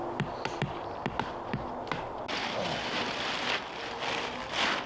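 A stick sweeping and knocking through dry twigs and debris on a pine forest floor to clear ground: a run of sharp knocks, two or three a second, for the first two seconds. Then a softer rustling as a tarp groundsheet is spread and smoothed by hand.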